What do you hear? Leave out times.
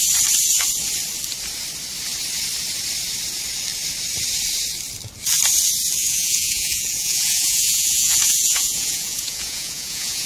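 Fine play sand being scooped and poured with a plastic toy shovel in a plastic tray: a steady, grainy hiss with a few light clicks.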